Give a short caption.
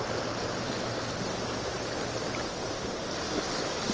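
Rough surf surging and breaking repeatedly, with wind buffeting the microphone, over a steady low drone of boat engines.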